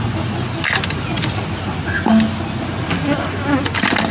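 Chopped herbs and shallot slices dropping and tapping into a large metal basin: a light click about a second in, a knock a little past two seconds that leaves a short metallic ring, and a small clatter near the end. An insect buzzes faintly in the background.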